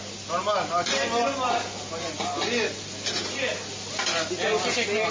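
Diced tantuni meat sizzling in a wide, round, shallow metal pan as a metal spoon stirs and scrapes through it, with a couple of sharp clinks of the spoon against the pan.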